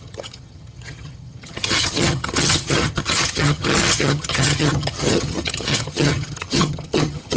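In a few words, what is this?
slime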